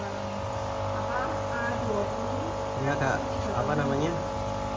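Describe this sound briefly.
A steady machine hum made of several fixed tones, with faint voices over it.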